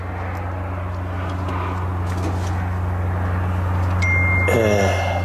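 Steady low hum of an idling vehicle engine. About four and a half seconds in there is a short falling sound, and a thin steady high tone starts just before it.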